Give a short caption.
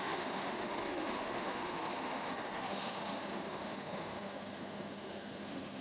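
Steady high-pitched insect drone, over the fading engine noise of a small vehicle driving away.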